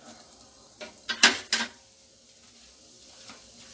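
Stainless steel kitchenware clinking: a quick run of four sharp metallic clinks about a second in, then a couple of lighter ticks near the end, over the soft simmering of tomato soup in a steel pan.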